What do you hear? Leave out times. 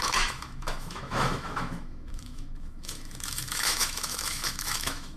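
A cardboard hockey trading-card box being opened and its card packs torn open: irregular crinkling and tearing of wrappers and cardboard.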